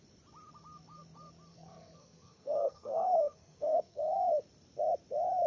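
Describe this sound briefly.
Spotted dove cooing: three bouts of loud, deep, repeated coos.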